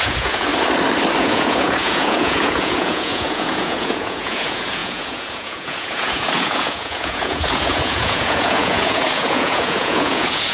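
Snowboard sliding and scraping over packed snow, mixed with wind buffeting the microphone. The hiss swells and fades in surges as the board turns.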